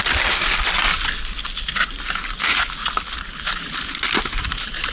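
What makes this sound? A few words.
leaf rustling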